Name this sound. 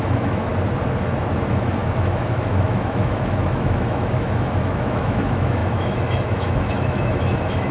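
train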